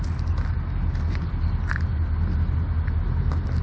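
Steady low rumble of a diesel locomotive engine running down the line, with faint footsteps ticking over it.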